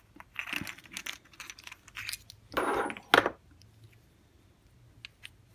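Small hard plastic toy pieces and the halves of a plastic capsule egg clicking and rattling as they are handled, with a longer, louder rattle about two and a half seconds in, then only a few faint clicks.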